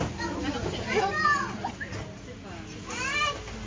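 Children's high-pitched voices calling out twice, each call rising and falling in pitch, over background chatter.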